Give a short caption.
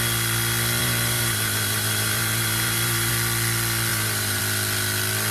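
A vacuum cleaner switches on, its motor whine rising quickly to a steady pitch.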